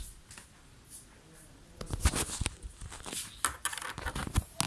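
Close rustling, rubbing and clicking handling noises from a phone held against the body and clothing, a string of short scrapes starting about two seconds in.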